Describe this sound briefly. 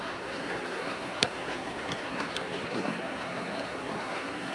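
Sn2½ scale model diesel locomotive running along the track, with a steady rattle and hum from its wheels and small electric motor.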